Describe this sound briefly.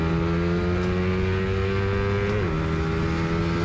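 Yamaha Sniper 150's single-cylinder engine through a racing exhaust, pulling away from a stop under hard throttle.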